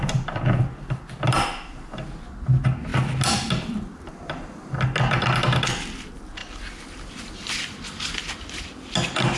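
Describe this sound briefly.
Socket wrench and steel die parts clicking and knocking irregularly as the bolt of a homemade dimple die is worked down in a bench vise to press a dimple into a steel plate.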